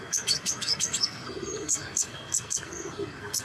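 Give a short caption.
Van Hasselt's sunbird calling: a long run of sharp, high ticks, loose at times and in quick clusters at others, mixed with short high twittering chirps and trills.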